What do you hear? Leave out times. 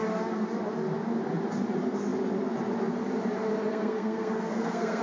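A pack of BriSCA F2 stock cars racing round the oval, several engines running together in a steady, overlapping drone.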